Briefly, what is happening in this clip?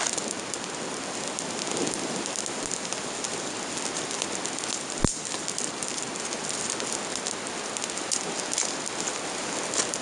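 Small, freshly lit campfire of twigs crackling.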